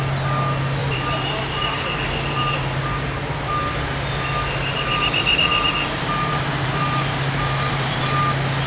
Yonghe, New Taipei City - Road construction